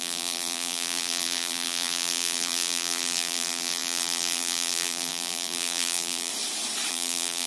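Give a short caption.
Pavement fountain jets splashing back onto the wet paving: a steady hiss of falling water.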